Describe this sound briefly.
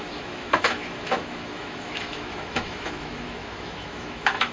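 Sparse light clicks and taps on a laptop's keys and touchpad, single presses and quick pairs with pauses between.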